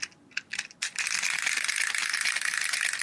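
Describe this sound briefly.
Clockwork wind-up chicken toy walking on a hard floor: a few short clicks.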